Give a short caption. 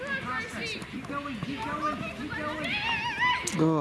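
Indistinct shouts and calls of girls' voices around a football pitch during play.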